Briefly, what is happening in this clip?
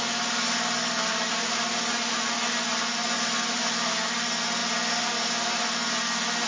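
Quadcopter's four Sunnysky X2212 980Kv brushless motors running at a steady part throttle, drawing about 10 amps: an even, unchanging motor whine with a strong low hum under it.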